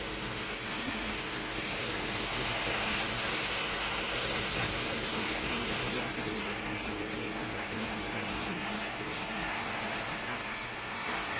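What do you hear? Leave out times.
WashTec SoftCare 2 Pro rollover car wash spraying water over a car as its gantry travels, a steady rushing hiss.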